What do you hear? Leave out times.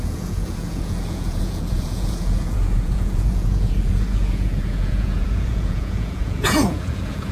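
Car wading through deep floodwater.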